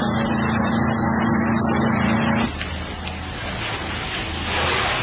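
An engine runs with a steady hum. About two and a half seconds in, this cuts abruptly to the even rushing noise of a large fire burning.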